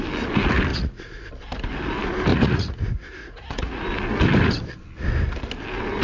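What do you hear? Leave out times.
Mountain bike ridden through a line of dirt jumps.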